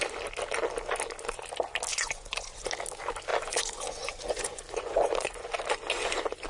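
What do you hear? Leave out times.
Close-miked eating sounds.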